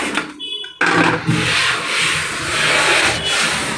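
A cloth scrubbing and wiping a kitchen shelf sprayed with cleaner: a rough, uneven rubbing that starts abruptly about a second in, after a few faint ticks.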